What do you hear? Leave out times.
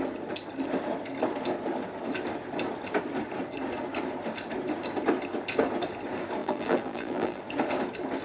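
Beko WMB81445L front-loading washing machine tumbling its drum in the main wash: the motor turning the drum, with wet laundry churning and splashing in the raised water level.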